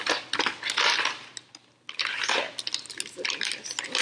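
Plastic snack packages being handled and a pouch being opened: irregular crinkling and rustling in short bursts, with a pause in the middle.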